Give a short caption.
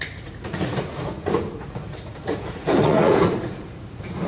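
Large framed paintings being handled and shifted against one another.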